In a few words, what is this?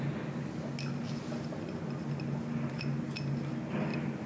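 sprinkled cheese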